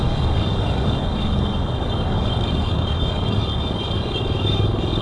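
Riding sound of a Yamaha Sniper 150 motorcycle heard from a rider-mounted action camera: wind buffeting the microphone over the steady drone of its single-cylinder engine, with a steady high-pitched whine on top.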